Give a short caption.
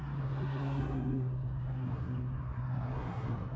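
A line of cars driving past one after another.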